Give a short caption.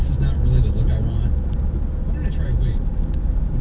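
Road noise inside a moving car's cabin: a steady low rumble of engine and tyres.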